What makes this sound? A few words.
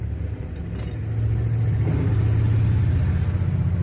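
engine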